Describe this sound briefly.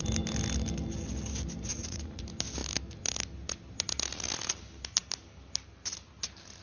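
Rustling and crackling of flowers being pushed into barbed wire, with many small irregular clicks and scratches.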